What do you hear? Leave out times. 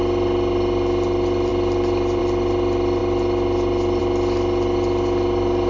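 Steady hum of a workshop machine's electric motor.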